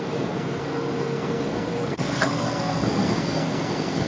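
A boat's engine runs steadily under the rush of river water along the hull. The sound breaks off for an instant about two seconds in, with a click.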